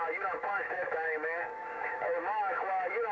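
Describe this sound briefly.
Another station's voice coming through an HR2510 radio tuned to 27.085 MHz. The audio is narrow and tinny and the words are too garbled to make out.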